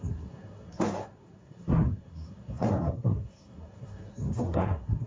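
A series of irregular loud thumps, about six in all, with the heaviest about two and three seconds in and a close group of them near the end.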